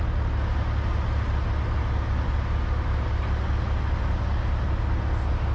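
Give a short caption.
Heavy diesel equipment idling: a loud, steady, low rumble with no changes.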